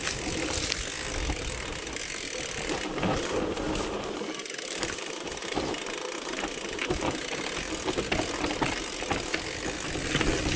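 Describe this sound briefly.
Cross-country mountain bike riding down a rough dirt forest trail: a continuous clatter of small knocks and rattles from the bike over tyre noise on the ground.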